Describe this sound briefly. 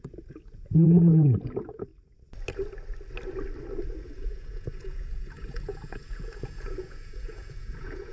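Splashing at the sea surface.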